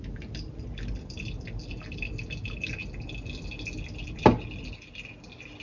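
Hot water poured from a gooseneck kettle onto a drip-bag coffee, trickling and dripping into a glass server. About four seconds in comes a single sharp knock, the kettle set down on the marble counter, and the dripping goes on after it.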